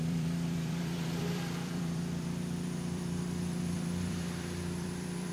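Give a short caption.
Cummins ISX15 diesel of a Kenworth T800 tractor-trailer hauling about 34 tonnes, running steadily under load.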